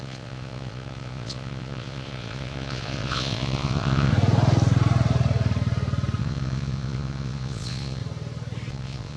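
A motor vehicle driving past, its engine growing louder to a peak about four and a half seconds in and then fading away.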